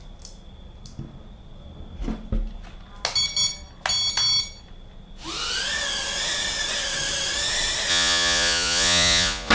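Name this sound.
drone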